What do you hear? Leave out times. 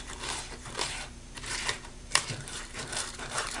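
Small plastic spoon stirring and scraping in a small plastic tray, mixing DIY candy powder and water into a foam.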